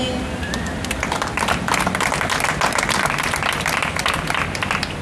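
A small audience applauding with hand claps, starting about half a second in as the last sung note of a verse dies away, and thinning out near the end.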